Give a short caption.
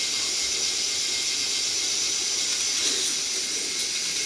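Battery motor of a K'nex roller coaster model driving its chain lift.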